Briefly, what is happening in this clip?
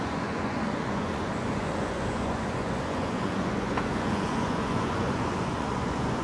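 Steady rushing road noise.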